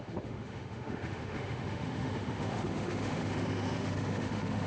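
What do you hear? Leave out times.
Indian Railways AC double-decker passenger train running at speed, heard from a coach.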